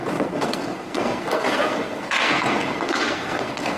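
Roller hockey play: sharp clacks and thuds of sticks and puck on the plastic floor tiles, several in irregular succession, the loudest a little over two seconds in.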